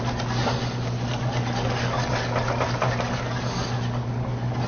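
A plastic-coated whisk working through thickening béchamel sauce in a saucepan: soft, irregular light ticks and scrapes against the pot, over a steady low hum.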